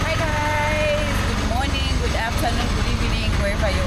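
Auto-rickshaw (tuk-tuk) engine running as it drives, heard from inside the passenger cabin as a steady low drone, under a woman talking.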